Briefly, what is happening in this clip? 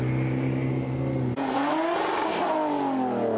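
Sports-car engines and exhausts as cars pull away one after another.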